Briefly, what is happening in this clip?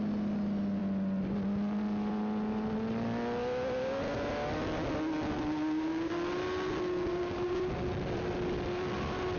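Racing motorcycle engine at high revs, heard from onboard over wind rush.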